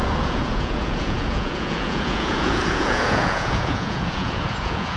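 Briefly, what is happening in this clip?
A freight train of tank wagons, hauled by a ChME3 diesel-electric shunting locomotive, rolling past on the rails: a loud, continuous rumble of wheels and running gear.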